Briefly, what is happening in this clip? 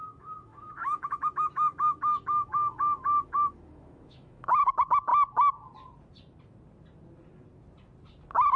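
Zebra doves (perkutut) cooing.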